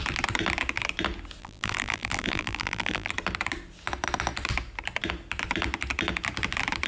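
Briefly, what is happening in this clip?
Steady, fast typing on a Vortex PC66 mechanical keyboard with Dareu Blue switches and MT3 Black Panther keycaps: dense runs of key clacks, broken by a few short pauses.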